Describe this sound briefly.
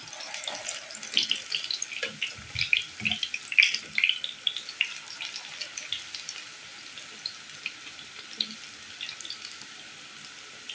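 Tuna fritters shallow-frying in hot oil.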